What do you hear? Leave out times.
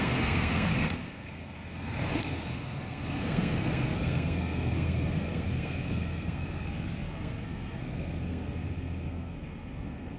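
DSB MR diesel multiple unit pulling away under power, its diesel engines running with a deep, steady drone.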